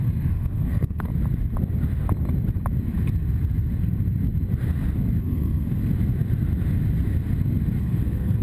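Wind buffeting a helmet camera's microphone as the horse gallops, a loud steady low rumble, with a few faint clicks about one to two and a half seconds in.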